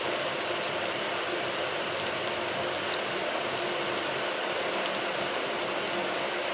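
Appe batter and ghee sizzling steadily in an appe pan over a gas flame, with a low steady hum underneath.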